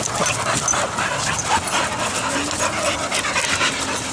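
Several dogs panting as they play and sniff at each other close by, with scattered small clicks and scuffs.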